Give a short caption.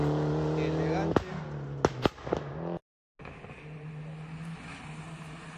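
Rally car engine revving hard on a gravel road, its pitch climbing through each gear and dropping at each shift or lift, over and over.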